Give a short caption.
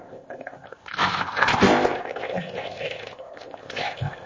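Pool water splashing and gurgling against a camera in a waterproof case, which muffles the sound.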